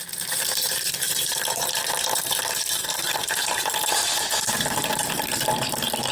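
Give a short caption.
Liquid poured in a stream from a steel vessel into a steel bowl, splashing and trickling as the bowl fills.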